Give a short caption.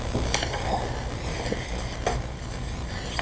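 Sheets of paper being handled and shifted, soft irregular rustling with a few small clicks, over a steady low hum.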